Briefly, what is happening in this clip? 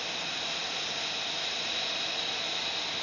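Turbine engines of F-35B jets and a KC-130J idling: a steady rushing roar with a high, steady whine on top.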